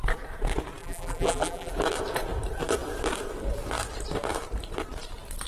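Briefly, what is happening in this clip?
Close-miked mouth sounds of someone chewing soft jamun (black plums) with a creamy white coating.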